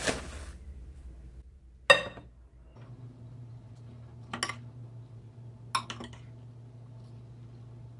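Spoon stirring shrimp ceviche in a glass bowl: a soft wet rush of the mix being turned at the start, then three sharp clinks of the spoon against the glass, the first and loudest about one and a half seconds in.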